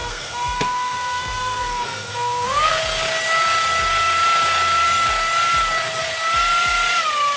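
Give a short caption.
Electric hand mixer running with a steady motor whine, its beaters churning brownie batter in a glass bowl.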